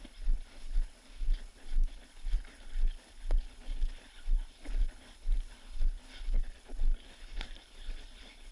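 Running footfalls on a dirt trail, heard as regular low thumps about two a second as each stride jolts a body-worn camera.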